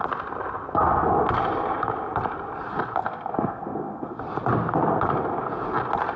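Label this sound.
hockey stick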